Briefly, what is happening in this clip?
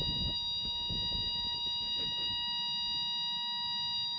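A steady high-pitched electric warning buzzer on the Case 1835B skid steer sounds with the ignition switched on. Over it come irregular sharp clicks as the distributor points are snapped open and shut by hand to test for spark. The spark is still not consistent.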